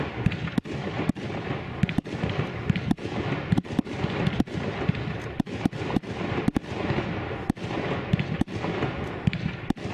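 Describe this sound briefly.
Fireworks display.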